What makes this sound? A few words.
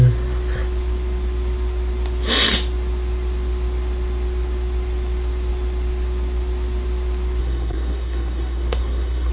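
human breath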